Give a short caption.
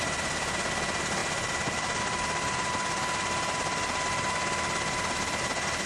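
Helicopter running steadily, heard from aboard: a loud, unbroken rush of rotor and engine noise with a steady high whine.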